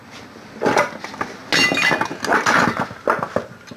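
Metal parts and tools clinking and knocking against a transmission case during disassembly: one knock about a second in, then a quick run of clanks and scrapes, some with a short metallic ring.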